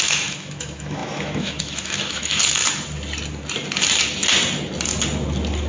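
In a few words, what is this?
dry leaves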